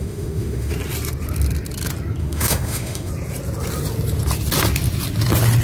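Pruning shears cutting through an avocado seedling's stem. One sharp snip comes about two and a half seconds in, and two fainter clicks follow near the end.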